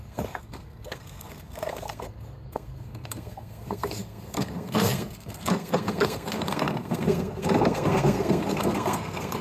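Objects being handled and put away: irregular clicks, knocks and rustling, sparse at first, then busier and louder from about halfway, with a denser clatter near the end.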